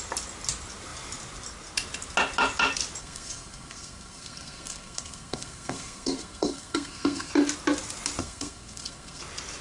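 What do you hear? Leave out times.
A utensil scraping and knocking thick batter out of a stainless steel mixing bowl into a metal loaf pan.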